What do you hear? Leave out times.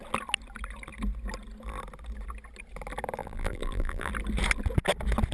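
Water churning and bubbling around an underwater camera's waterproof housing as a spearfisher moves at the surface, heard as a steady low rumble with many scattered clicks and knocks.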